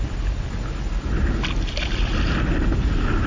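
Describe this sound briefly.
Spinning reel working under the load of a hooked fish on a bent rod.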